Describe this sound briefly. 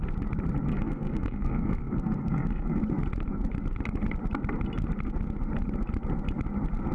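Surly Moonlander fat bike ridden over snow: a steady, loud rumble with dense fine crackle from the tyres and drivetrain, picked up by a camera riding along with the bike.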